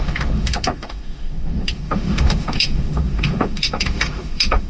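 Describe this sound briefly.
Irregular small clicks and taps as the brass cap of a stern gland greaser is handled and packed with grease.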